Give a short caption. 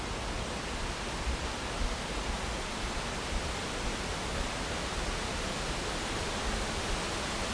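Rushing water of the Cheonggyecheon stream, a steady hiss of falling and running water that grows gradually louder.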